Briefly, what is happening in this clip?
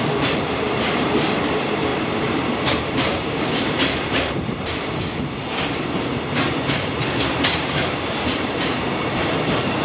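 Freight train of container flat wagons rolling past as it pulls out of the station, with a steady rumble and many irregular sharp clacks of wheels passing over rail joints and points.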